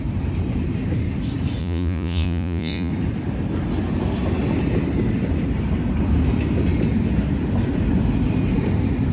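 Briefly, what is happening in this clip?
CSX intermodal freight train's double-stack container well cars rolling past at close range: a steady rumble of steel wheels on rail, with scattered clatter and knocks and a few brief high wheel squeals.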